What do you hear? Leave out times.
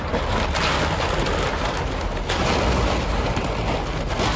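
Large sheets of wrapping paper being torn and crumpled off a van by hand: a continuous rustling and ripping that comes in surges.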